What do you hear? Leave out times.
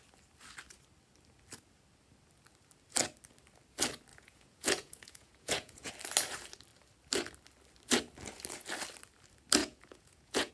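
Glossy slime with small beads mixed in, kneaded, pressed and stretched by hand: sticky, squishy sounds broken by many sharp pops and clicks.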